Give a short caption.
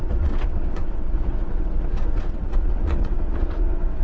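John Deere 60D mini excavator's diesel engine running steadily under working load, with scattered knocks and clunks of the bucket and arm digging at stumps.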